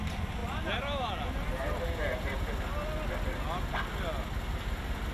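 Crane truck's engine running steadily with a low rumble while a hydraulic crane lifts a metal kiosk, with men's voices calling out several times over it.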